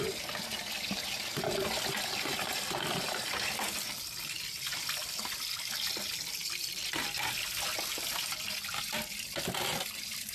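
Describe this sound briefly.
Tap water running steadily into a basin while dishes are washed by hand.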